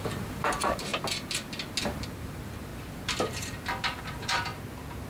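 Light, irregular clicks and taps of small metal parts and hand tools against a metal amplifier chassis as tube-socket hardware is handled and fitted.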